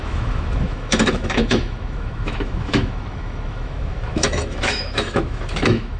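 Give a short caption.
Metal clicks and clanks of a semi-trailer's rear-door lock rod handles being grabbed and worked with a gloved hand: about a dozen sharp knocks scattered through, a few with a brief metallic ring.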